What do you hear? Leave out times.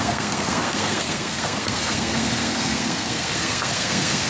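Wind buffeting the microphone of a moving camera: a steady rushing rumble, with a faint low hum coming and going.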